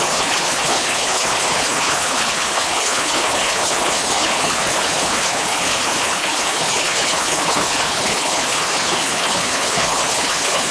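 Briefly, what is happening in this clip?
Heavy rain pouring down onto the street and pavement in a thunderstorm: a loud, steady hiss.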